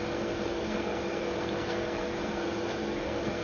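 Low, steady background hiss with a faint electrical hum: quiet room tone.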